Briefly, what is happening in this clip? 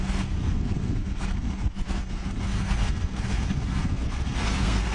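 KiHa 31 diesel railcar pulling out of a station, its diesel engine running under power and the low engine note shifting in pitch as it gets under way, over a steady hiss of noise.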